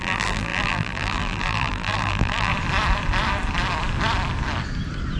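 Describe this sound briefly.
Outdoor wildlife chorus.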